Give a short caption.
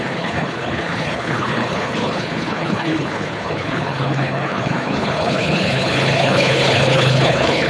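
A car driving past.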